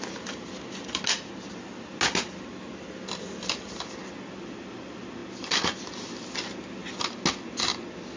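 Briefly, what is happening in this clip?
Plastic DVD cases being handled: irregular sharp clicks and snaps, some in quick pairs, as cases are opened, shut, picked up and set down. A faint steady hum sits underneath.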